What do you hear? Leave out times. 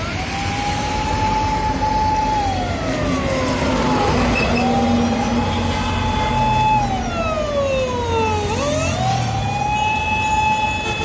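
An emergency vehicle's siren wailing.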